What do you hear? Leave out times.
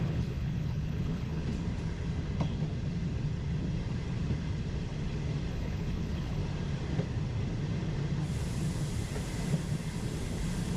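ÖBB Railjet passenger train running on the rails as it picks up speed, a steady low rumble of wheels and running gear.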